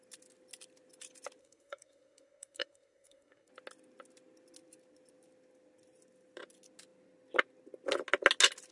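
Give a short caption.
Dry papery skin being peeled off brown onions by hand, crackling and rustling in irregular bursts, with light knocks of the onions on a plastic chopping board.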